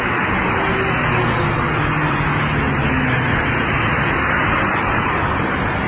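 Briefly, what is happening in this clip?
Steady road traffic noise: a continuous hiss and rumble, with no distinct events.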